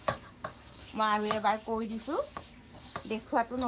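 A hand rubs and squeezes a crumbly dough mixture in a steel bowl, giving a gritty rubbing with a few light clicks against the metal. A woman's voice speaks briefly twice, about half a second in and again near the end.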